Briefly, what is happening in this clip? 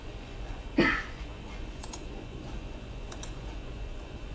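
A few computer mouse clicks over near-silent room tone.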